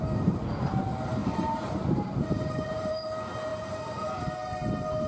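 Loaded coal hopper cars rolling past on a curve, their wheels and trucks rumbling and clattering over the rail joints. Over this, wheel flanges squeal against the curved rail in steady tones that come and go, one held from about halfway through.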